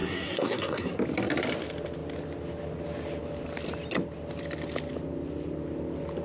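A weakfish splashing at the surface as it is lifted out beside a kayak, followed by scattered knocks and rattles as the fish and lure are handled, with one sharp knock about four seconds in. A steady low hum runs underneath.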